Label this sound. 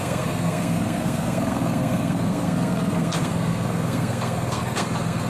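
tractor engine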